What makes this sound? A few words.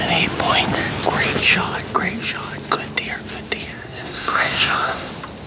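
whisper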